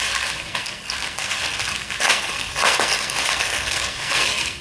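Clear plastic packaging crinkling and rustling as it is handled and unwrapped, with a few sharper crackles.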